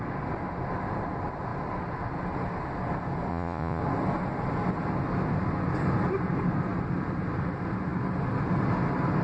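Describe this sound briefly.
Steady road and wind noise inside a car at highway speed.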